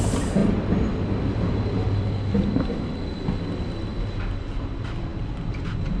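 Steady hum and rumble of a standing SBB passenger train, heard from its doorway and vestibule. A high hiss cuts off about half a second in, and a few light clicks and knocks follow.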